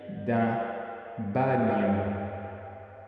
Mettray, France - Cistern
Into a huge plastic cistern, I explain slowly the place history. As I especially like cistern and objetcs like that, I often speak into, in aim to play with the reverb effect. I'm absolutely not use with the plastic object, in fact here it's an agricultural fiberglass object. This one has a special tube and metal feeling. As it's quite sharp, it's not necessarily the one I prefer.
12 August 2017, 14:00